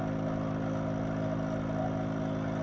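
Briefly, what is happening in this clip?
Steady electrical hum of a mobile-repair LCD separator machine running: a low, unchanging drone made of several evenly spaced tones.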